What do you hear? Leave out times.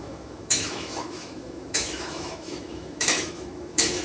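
Metal spatula clinking and scraping against a metal kadai while curry is stirred.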